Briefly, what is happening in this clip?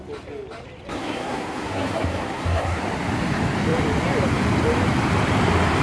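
Water rushing down a man-made rock cascade into a pond.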